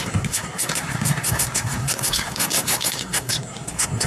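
Aerosol spray-paint can sprayed in quick short bursts onto a metal bicycle frame: a rapid, uneven series of short hissing puffs, several a second.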